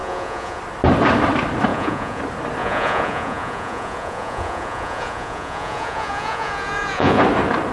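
Two aerial firework shells bursting about six seconds apart, each a sharp boom followed by a rolling echo that dies away over about a second.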